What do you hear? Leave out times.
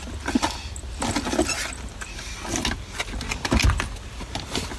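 Rustling, light jangling and scattered clicks of things being handled in a car cabin.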